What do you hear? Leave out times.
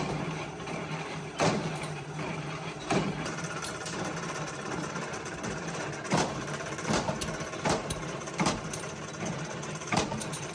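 Flywheel-driven mechanical power press running with a steady drone.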